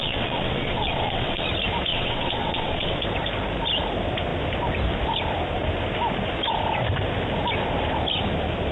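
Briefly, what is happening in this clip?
Bush ambience of many birds chirping and calling without pause.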